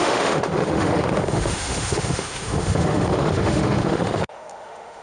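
Strong wind blowing on the microphone over choppy, wind-whipped water. It is a loud, steady rush that cuts off suddenly near the end to a much quieter background.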